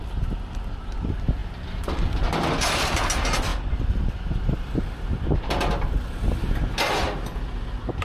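Honda Civic being driven up onto a car-hauler trailer, its engine running under a low rumble, with three bursts of tyre noise as its wheels spin on the trailer deck, the longest about two and a half seconds in.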